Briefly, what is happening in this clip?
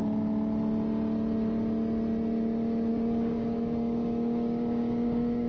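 2009 Suzuki GSX-R600 inline-four engine, heard onboard. It runs at low revs.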